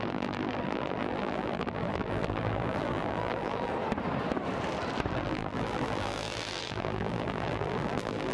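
Dense New Year's Eve fireworks: many overlapping bangs and crackling from rockets and shells going off without a break, with a brief hissing rush about two-thirds of the way through.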